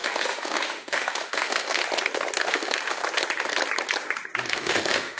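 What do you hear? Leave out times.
A group of schoolgirls clapping their hands.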